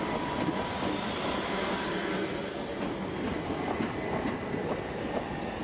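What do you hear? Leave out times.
Southern Class 377 Electrostar electric multiple unit, two units coupled, arriving into the platform.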